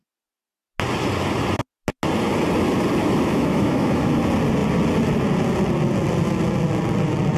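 Electron rocket's nine Rutherford first-stage engines firing at liftoff: a loud, steady rushing noise that starts about half a second in, with two brief dropouts about one and a half seconds in.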